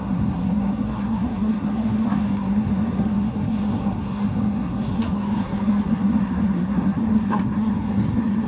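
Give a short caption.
JCB 3DX backhoe loader's diesel engine running steadily as it works the backhoe arm, digging and swinging soil into a tipper truck.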